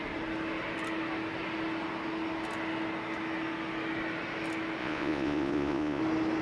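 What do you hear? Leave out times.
Boeing 747's four jet engines running with a steady hum as the jet lines up on the runway.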